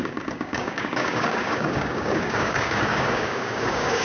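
A large tree's trunk snapping and splintering at its split base: a rapid run of sharp cracks, then a swelling crashing rush as the tree comes down, loudest near the end.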